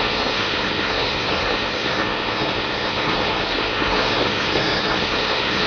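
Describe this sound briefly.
Handheld salon hair dryer running steadily, blowing hot air through hair as it is blow-dried.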